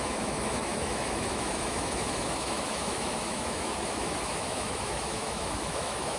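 Steady rushing of water as a cargo ship's bulbous bow pushes its bow wave through the river, with no distinct knocks or strokes.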